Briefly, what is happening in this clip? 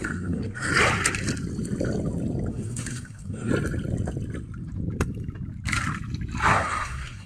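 Seawater running and dripping off a wet fishing net as it is hauled in by hand over a boat's side.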